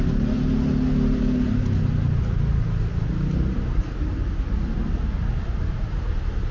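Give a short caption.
Steady low rumble of road traffic.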